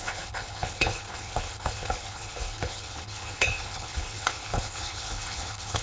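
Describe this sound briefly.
Chopped onions frying in hot oil in a non-stick pan, a steady sizzle with a spatula stirring and knocking against the pan in irregular clicks.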